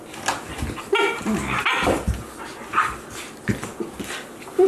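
Akita Inu puppy and young Akita play-fighting: a string of short yips and barks, the loudest about a second in and just before two seconds, with more near the end.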